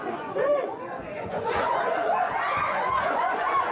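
Crowd chatter: many voices talking over one another at once, with a little laughter mixed in.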